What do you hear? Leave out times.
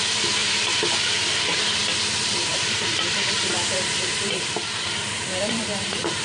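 Tomato pieces and whole spices sizzling steadily in hot oil in a metal pot, stirred with a wooden spoon that knocks against the pot now and then.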